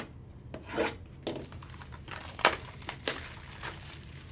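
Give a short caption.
Hands handling a cardboard trading-card box on a table mat.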